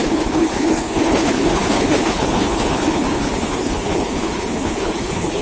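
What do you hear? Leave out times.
CNR series 3000 electric multiple-unit commuter train passing close alongside a station platform, its wheels running on the rails.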